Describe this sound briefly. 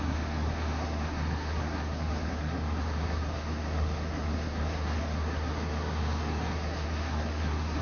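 Mack C125 diesel fire pumper's engine running steadily under load, driving its fire pump while drafting water.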